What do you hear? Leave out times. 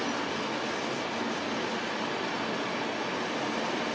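A train passing through a station at speed.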